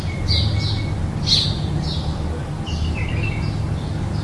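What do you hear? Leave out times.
Steady low hum of city traffic.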